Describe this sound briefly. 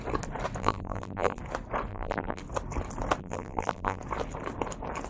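Chewing a large mouthful of dumpling, close on a lapel mic.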